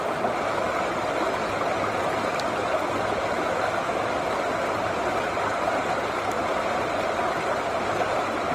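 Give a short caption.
Brook babbling steadily: a constant, even rush of running water.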